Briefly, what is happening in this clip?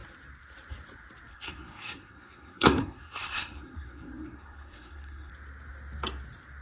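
Crisp outer leaves of a red cabbage being cut at the base with a knife and snapped and torn off the head by hand.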